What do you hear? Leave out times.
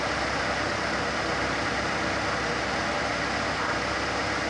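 Fiat Fire engine idling steadily, heard close up at its belt-driven air-conditioning compressor, which is still engaged and running. It is about to cycle off normally under thermostat control.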